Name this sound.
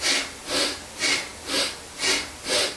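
breathing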